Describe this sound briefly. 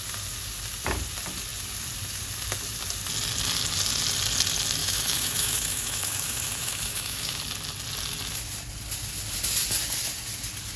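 Beef sizzling steadily as it sears in oil in a hot nonstick frying pan. Now and then metal tongs click against the pan as the meat is turned.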